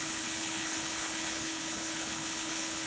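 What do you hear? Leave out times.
Hot air rework station blowing, a steady hiss of air with a constant hum under it, as it heats a chip on a circuit board to free it from its solder.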